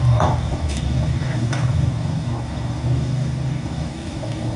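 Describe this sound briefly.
Egg frying in oil in a non-stick pan under a steady low rumble.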